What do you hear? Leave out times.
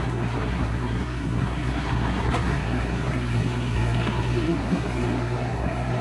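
Komatsu D20A bulldozer's diesel engine running steadily, with a few short, faint higher whines over it.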